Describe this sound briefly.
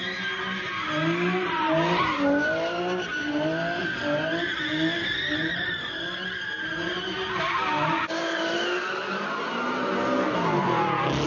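Cars doing donuts and drifts: engines revving up and down over and over, with tyres squealing and skidding on the asphalt.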